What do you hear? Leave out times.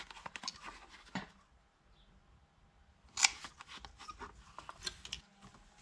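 Revolving leather hole-punch pliers snapping shut as they punch holes through thick leather. There are several short, sharp clicks at irregular intervals, with quiet handling in between.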